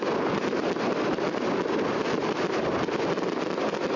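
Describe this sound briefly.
Professional fireworks display: a dense barrage of shell bursts and crackling.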